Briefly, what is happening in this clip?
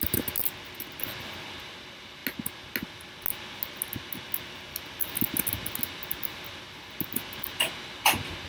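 Irregular computer keyboard keystrokes and mouse clicks, with a faint steady whine from the MacBook Air's fan underneath.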